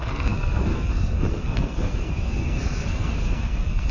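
Wind rumbling on an action camera's microphone during a mountain-bike ride, with a steady high hum above it and a few faint clicks.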